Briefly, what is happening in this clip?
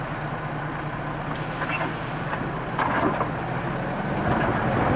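Diesel construction machinery running steadily, with occasional clanks and knocks.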